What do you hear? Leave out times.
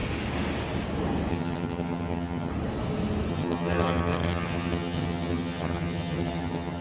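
Verbruggen VPM-14 gantry palletizer at work: continuous machinery noise with faint steady whines, broken by irregular knocks and clatter as the gripper places bags into boxes.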